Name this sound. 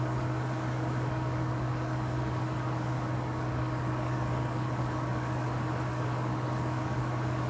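combine harvester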